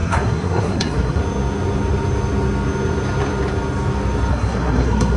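Steady low mechanical hum with a few short, light clicks: one a little after the start, one about a second in, and two near the end.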